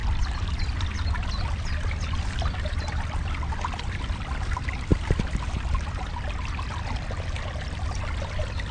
old river bed, drava, melje, maribor - stream spring poema
spring waters, brush and stones, flock of fish ... as if they contemplate how to get from the backwaters to the old riverbed